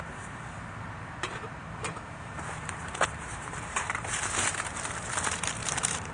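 A metal pan set down on a small wood gas stove with a few sharp clinks, then a clear plastic bag crinkling as it is handled from about three and a half seconds in, over a steady low rumble.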